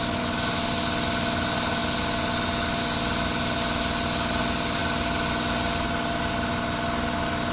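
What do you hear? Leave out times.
Compressed-air spray gun spraying primer with a steady hiss.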